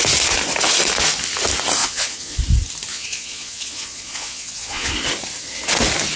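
Footsteps crunching on rough ground as a person walks. The steps are busy in the first two seconds, then go quiet apart from a dull thud, and a couple of louder steps come near the end.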